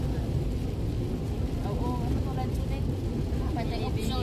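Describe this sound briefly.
Steady low rumble of a car's road and engine noise heard inside the cabin while driving on a wet highway, with faint voices talking underneath.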